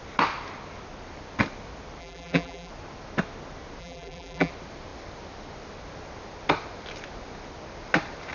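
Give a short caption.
Axe chopping into a log, hewing it into a beam.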